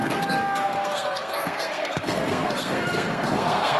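Basketball being dribbled on a hardwood court, with short sneaker squeaks over the steady noise of an arena crowd.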